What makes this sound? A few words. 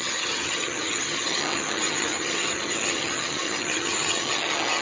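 motor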